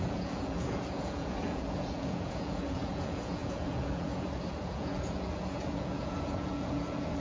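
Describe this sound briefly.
Airport ramp noise from jet aircraft: a steady low roar with a constant droning hum.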